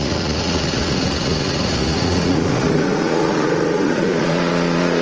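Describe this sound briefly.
Whipple-supercharged 7.3-litre Ford Godzilla V8 running on an engine dyno, pulled through a full-load RPM sweep.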